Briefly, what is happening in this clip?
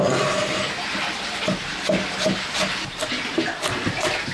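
Large kitchen knife chopping fresh turmeric root on a wooden chopping board: sharp, unevenly spaced knocks of the blade against the wood.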